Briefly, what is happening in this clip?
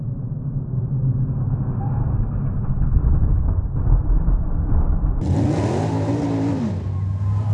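Modified mud-racing trucks' engines running hard through a mud pit.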